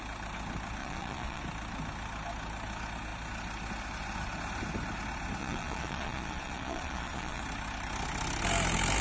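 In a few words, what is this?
tractor engine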